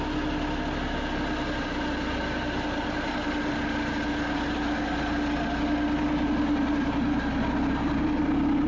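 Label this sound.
diesel locomotive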